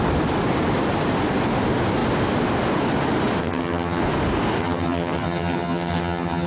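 Loud, steady rushing roar of a flood-swollen river pouring through whitewater rapids.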